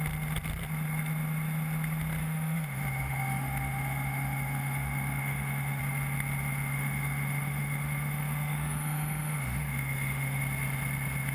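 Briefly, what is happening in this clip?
Onboard engine sound of a road vehicle cruising at an easy pace.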